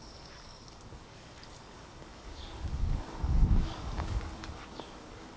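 Outdoor garden ambience with a few short, high bird chirps scattered through it. About two and a half seconds in comes a low rumble on the microphone, the loudest sound, lasting about a second and a half.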